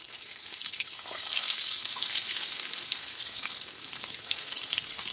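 Pieces of rohu fish sizzling and crackling as they shallow-fry in hot oil in a kadai, growing louder about one and a half seconds in, with a steel spatula turning them.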